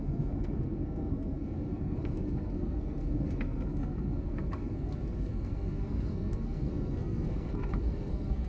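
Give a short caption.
Steady low rumble inside the cabin of an Airbus A321 rolling on the ground after landing.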